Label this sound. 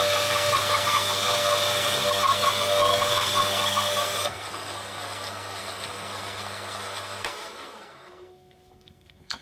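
bandsaw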